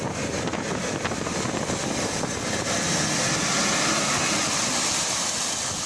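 Lifted Nissan Patrol on 42-inch mud tyres driving through deep muddy water and climbing out: the engine works under load while the tyres churn and splash mud and water, a steady loud wash that eases a little near the end.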